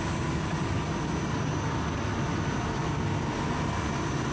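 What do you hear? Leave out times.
Breathable PE film extrusion and winding line running: a steady machine hum and hiss from its motors and rollers, with a few steady tones.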